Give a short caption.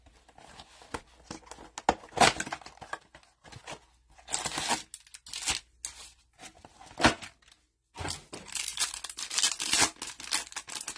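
A cardboard trading-card blaster box is torn open and its foil card packs ripped open and crinkled. It comes as a series of tearing and crinkling bursts with sharp clicks between them.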